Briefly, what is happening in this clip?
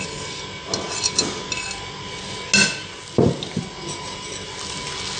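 Kitchen utensils clinking against a bowl while a mashed-potato and spice mixture is stirred.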